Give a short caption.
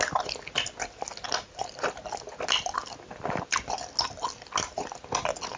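Close-miked chewing and biting of gummy hamburger candies: sticky, wet mouth sounds made of many small, irregular clicks and smacks that go on without a break.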